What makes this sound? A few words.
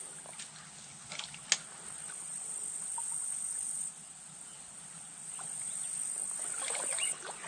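insects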